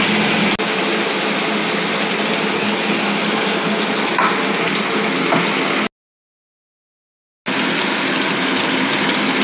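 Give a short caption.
Marinated king fish (neymeen) steaks sizzling in hot oil in a nonstick frying pan: a steady hiss, with a few sharp clicks of the spatula against the pan.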